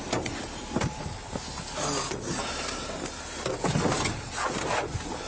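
Rubbing and handling knocks on a police body-worn camera's microphone as the officer moves about a patrol car's open rear door, over a steady hiss.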